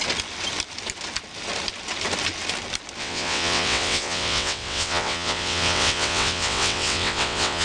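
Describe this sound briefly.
Heavy rain pelting the car's windshield and roof, heard from inside the cabin: a dense patter of sharp drop impacts over a steady low rumble from the vehicle.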